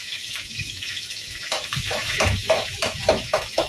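Cumin and green chilli sizzling in hot ghee in a kadai. From about two seconds in, a metal spatula scrapes and knocks against the pan in quick strokes.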